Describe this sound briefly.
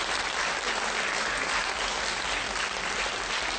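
Audience applauding steadily, a dense clatter of many hands clapping in a concert hall.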